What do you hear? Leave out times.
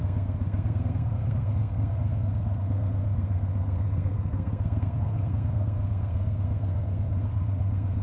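Cruiser motorcycle engine running steadily at idle to low speed, a low even pulsing hum with no revving, as the bike creeps along in slow traffic.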